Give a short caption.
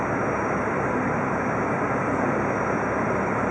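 Jet airliner's engines running at taxi power as it rolls in toward its stand: a steady rushing drone that grows slightly louder, with a faint thin high whine over it.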